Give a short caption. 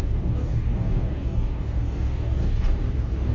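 Steady low rumble of a car driving, engine and road noise heard from inside the cabin.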